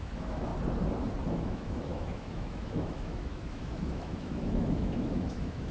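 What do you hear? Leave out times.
Steady rain falling.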